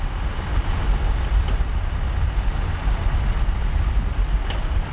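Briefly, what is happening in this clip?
Heavy diesel earth-moving machinery running steadily with a deep engine sound.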